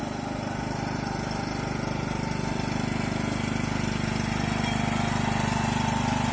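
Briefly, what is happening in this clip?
John Deere riding lawn mower engine running steadily, getting louder as the mower drives closer.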